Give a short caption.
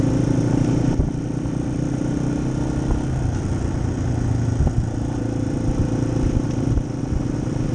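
2018 Yamaha XT250's air-cooled single-cylinder engine running steadily under way on a dirt trail.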